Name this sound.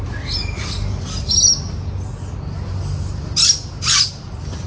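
bird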